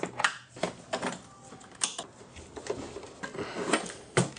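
Irregular sharp plastic clicks and knocks from hands working on the intake air box: unplugging a connector and unclipping and shifting the plastic housing.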